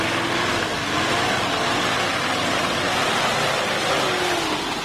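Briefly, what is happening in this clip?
Lifted off-road 4x4's engine revving up and down in quick, repeated swells as it claws through deep mud, over a steady hiss of tyres churning the mud.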